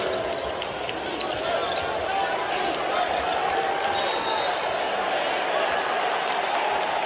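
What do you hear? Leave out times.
Basketball dribbled on a hardwood arena court, with short knocks throughout, over the steady chatter of a large arena crowd.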